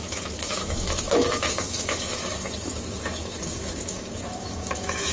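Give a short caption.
Soaked basmati rice frying in hot ghee with whole spices, sizzling, with scrapes and taps of a plastic spatula stirring it in an aluminium pot.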